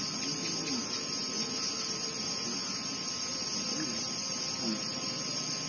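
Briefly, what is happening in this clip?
Steady high-pitched buzzing chorus of night insects, unchanging throughout, with a couple of thin steady tones underneath.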